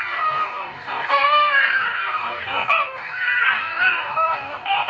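A man wailing without words in long, high-pitched, wavering notes.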